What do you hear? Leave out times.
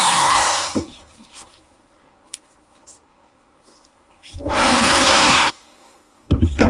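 Electric random orbital sander winding down after being switched off.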